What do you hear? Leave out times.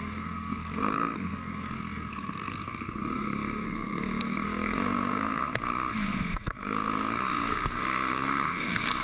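2006 Honda CRF250R's single-cylinder four-stroke engine under way on a dirt trail, its pitch climbing and dropping again and again as the throttle is worked and gears change.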